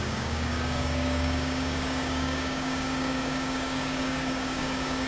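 The Asetek VapoChill Micro cooler's included 92 mm fan running at maximum speed: a quiet, steady low hum with a faint higher whine over soft air noise.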